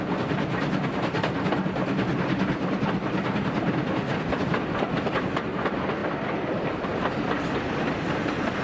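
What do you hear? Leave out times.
Ivatt Class 2 2-6-2T steam tank locomotive working up a gradient, its exhaust beats coming in a quick, steady stream over the rumble of wheels on rail.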